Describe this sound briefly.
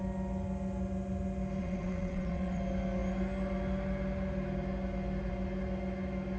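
A large engine running at a steady speed with a deep, even hum.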